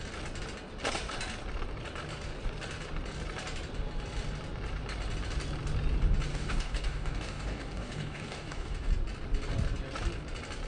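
City bicycle with a front wire basket ridden over brick paving, its parts rattling and clicking over a steady low rumble. One sharper click about a second in.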